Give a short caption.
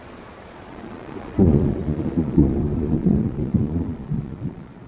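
Torrential rain pouring steadily.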